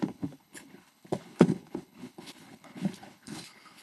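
Irregular light knocks and handling bumps on a plastic Beyblade stadium, with a Beyblade spinning in it.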